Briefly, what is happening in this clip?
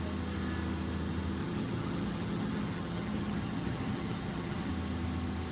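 Heavy machine's engine idling steadily with a low, even hum while a slung precast concrete ditch segment is held in place.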